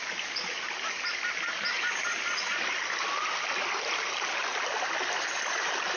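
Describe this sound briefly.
Birds calling repeatedly with short, arched chirps.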